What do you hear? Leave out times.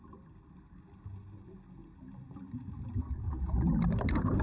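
Underwater rush of air bubbles: a low rumbling gurgle with crackling pops.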